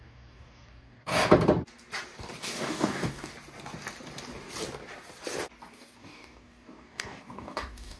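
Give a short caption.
Furnace blower motor and its sheet-metal blower housing being handled during an X-13 blower motor replacement.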